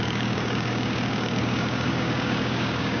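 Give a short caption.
Sonalika DI-50 RX tractor's diesel engine running steadily, with a strong low hum that holds level throughout.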